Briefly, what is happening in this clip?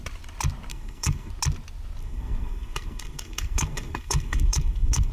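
Paintball markers firing during a game: a string of sharp, irregular pops, about eight.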